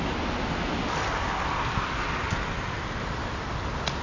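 Swollen spring river rushing steadily, with wind buffeting the microphone.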